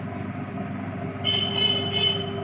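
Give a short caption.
Samsung convection microwave oven running on full microwave power, a steady hum from its fan and magnetron.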